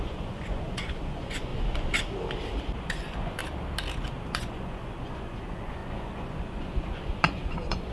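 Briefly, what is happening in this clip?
Metal spoon scraping and clinking against an aluminium cooking pot and a metal colander as rice is spooned into the pot.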